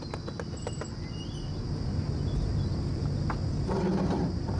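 Rapid knocking, about five sharp taps a second, of a wooden stick against the metal-mesh air filter element of an Ajax Argo 4000 concrete mixer to shake out the caked dust; it stops a little under a second in. After that a steady high insect buzz carries on, with a few bird chirps.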